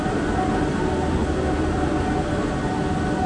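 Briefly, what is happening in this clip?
Steady mechanical rumble of a gondola ropeway station's machinery, the cable drive and sheaves running as the cabins move through the station.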